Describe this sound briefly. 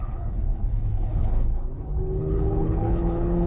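Mercedes-AMG A45's turbocharged 2.0-litre four-cylinder engine heard from inside the cabin under hard track driving.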